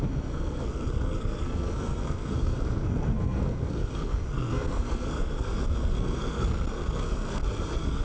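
Honda Super Cub's single-cylinder four-stroke engine running steadily at cruising speed, under heavy wind rush on the microphone.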